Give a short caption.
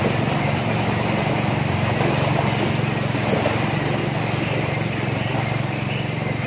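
Forest insects chirring: a constant high-pitched drone.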